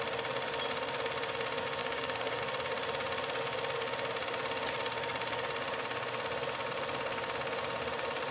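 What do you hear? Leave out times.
Film projector running steadily: an even mechanical whir with a constant whine and a faint, rapid ticking of the film transport.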